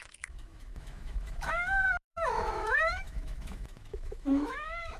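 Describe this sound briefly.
Domestic cat meowing, about six separate meows at uneven intervals, each rising and falling in pitch.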